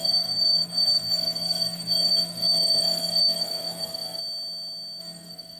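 Steady high-pitched tone of a square plate driven at 4.6 kHz by an electrodynamic exciter, resonating in a complex high-order mode, with a fainter lower hum beneath it. It wavers in loudness and then fades gradually toward the end.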